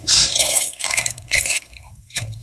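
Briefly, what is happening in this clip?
Small clear plastic bag crinkling and rustling in several bursts as small rough beryl crystals are worked out of it by hand.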